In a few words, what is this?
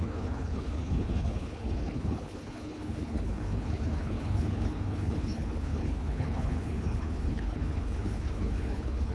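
port machinery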